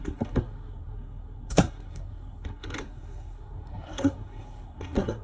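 A few sharp knocks and clicks at uneven spacing, the loudest about one and a half seconds in, like footsteps and bumps on a boat's wooden cabin floor, over a steady background hum.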